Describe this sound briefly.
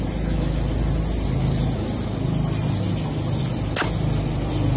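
Sharp clicks from a baitcasting reel as it is worked for a cast.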